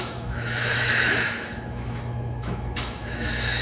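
A woman breathing hard during exertion: one long exhale about half a second in, and a softer breath near the end, over a steady low hum.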